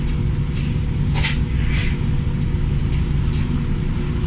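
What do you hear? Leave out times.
City bus heard from inside the passenger cabin: steady engine and drivetrain hum with a low rumble as the bus creeps along in traffic.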